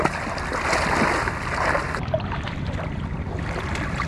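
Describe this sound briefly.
Water splashing and sloshing in two swells, over a steady wind rumble on the microphone.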